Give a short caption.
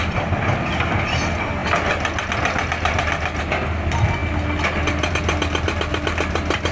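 Tracked hydraulic excavators' diesel engines running under load, pulsing steadily and getting louder and quieter as they dig. A few sharp knocks stand out now and then.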